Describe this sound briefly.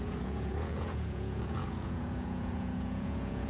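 Can-Am Renegade 1000 ATV's V-twin engine running under way, its revs rising and falling with the throttle, with a few brief knocks.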